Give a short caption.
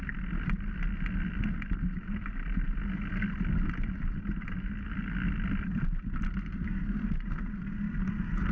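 Wind buffeting the camera microphone and knobby tyres rolling over a dirt trail as a mountain bike is ridden fast, with scattered sharp clicks and rattles from the bike over roots and rocks.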